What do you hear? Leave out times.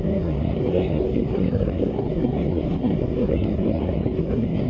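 Wind from a paraglider's flight rushing over the camera microphone: a steady, loud, low rumbling rush that barely changes.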